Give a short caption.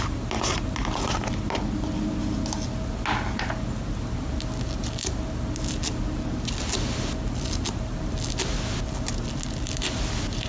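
Floam slime, packed with small foam beads, being squeezed, stretched and poked with fingers: irregular sharp crackles and pops from the beads.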